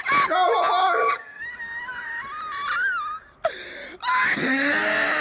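A man's high-pitched, wavering wail of a laugh, like a pig getting slaughtered, coming in several stretches with short breaks.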